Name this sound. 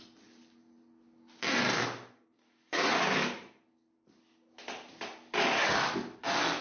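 packing tape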